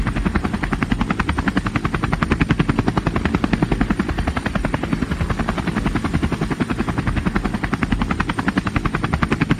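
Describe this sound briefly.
DJI Phantom quadcopter's motors and propellers buzzing steadily in flight, a low, fast-pulsing drone heard from the camera on board.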